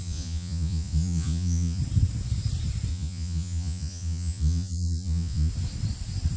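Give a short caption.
Outdoor creek-bank ambience: an unsteady low rumble of wind on the microphone, with a faint steady insect hum above it.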